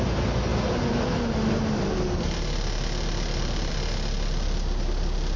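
Volvo B7TL double-decker bus's six-cylinder diesel and its cooling fan running, heard inside on the upper deck, with the vacuum-cleaner-like fan whine the bus is known for. A pitched drone fades about two seconds in, leaving a steady low hum.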